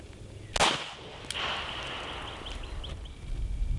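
A single pistol shot about a second in, with a short ringing tail after it.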